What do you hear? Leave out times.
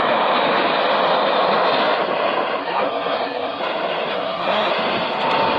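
Jet engines of an American Airlines Boeing 787 Dreamliner passing low on final approach to land.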